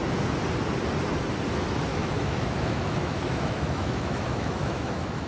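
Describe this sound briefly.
Fast river water rushing over rock ledges and down a waterfall cascade: a steady, loud noise that swells and eases a few times.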